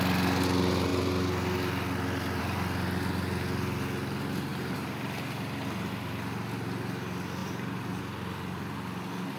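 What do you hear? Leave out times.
2015 Lawn-Boy walk-behind gas lawn mower running steadily while cutting, its engine note sagging a little now and then as the load changes, with a few brief sharp ticks.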